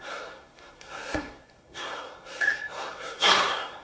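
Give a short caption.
Heavy, forceful breathing of a man doing two-arm kettlebell jerks with a pair of 20 kg kettlebells.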